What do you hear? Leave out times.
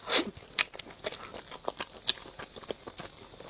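Close-miked biting and chewing of a roasted chicken drumstick, its crisp skin crunching in a quick, irregular run of clicks and crackles, with a few louder snaps.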